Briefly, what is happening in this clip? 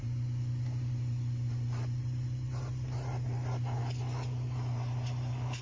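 Fujihama 1200 W wet/dry vacuum cleaner running steadily, its nozzle sucking up dirt and grit from a car floor mat. Short clicks and scrapes come as the nozzle knocks against the mat and the plastic trim.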